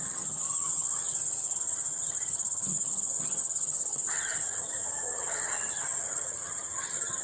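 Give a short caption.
Steady, high-pitched insect chorus over farm fields.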